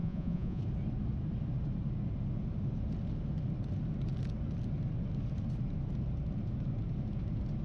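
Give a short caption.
Boeing 777-300ER cabin noise in cruise: a steady low rumble of airflow and GE90 engines.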